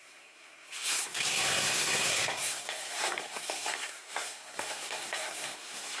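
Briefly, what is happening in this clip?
Industrial flatbed sewing machine stitching canvas bag panels.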